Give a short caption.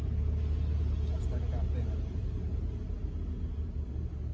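Bus engine and road rumble heard from inside the cabin while driving in slow traffic. The low rumble is steady and swells several times as the engine pulls harder.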